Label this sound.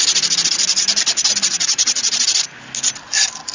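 abrasive cloth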